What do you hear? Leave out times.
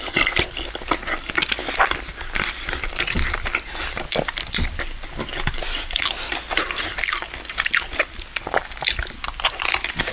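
Close-miked chewing of a mouthful of cheesy bread: irregular crunching and crackling with wet mouth sounds.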